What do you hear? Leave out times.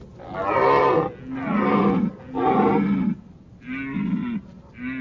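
Red deer stag roaring in the rut.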